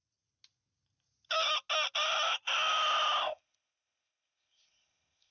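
A man imitating a domestic rooster's crow with his voice: one cock-a-doodle-doo of four notes, the last one held long, starting about a second in.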